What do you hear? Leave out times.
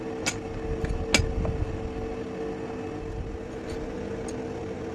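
Metal lathe with a steady hum, and a few sharp metallic clicks as a tool holder is handled and set in the tailstock.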